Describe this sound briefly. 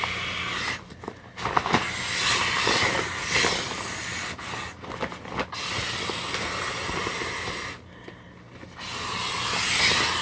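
A vinyl inflatable globe being blown up by mouth.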